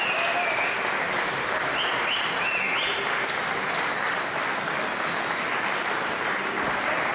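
Audience applauding steadily, with a few short high tones about one and a half to three seconds in.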